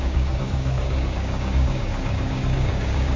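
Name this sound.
car engine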